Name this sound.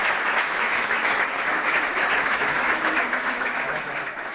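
applause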